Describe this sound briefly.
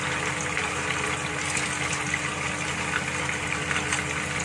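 Tofu strips frying in hot oil in a frying pan: a steady sizzle and bubbling, with scattered small pops.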